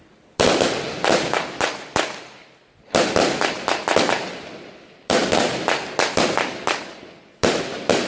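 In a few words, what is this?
firework cake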